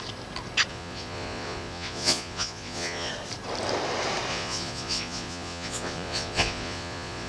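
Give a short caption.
Small terrier snapping and biting at soap bubbles: scattered sharp clicks of its jaws.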